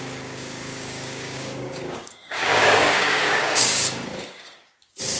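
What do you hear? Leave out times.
Motor-driven chemical sprayer pump running steadily while the spray lance hisses as it injects termiticide into a drilled hole at the base of a wall.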